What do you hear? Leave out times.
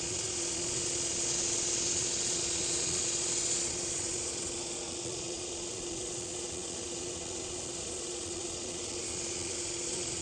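Belt grinder running with a steady motor hum.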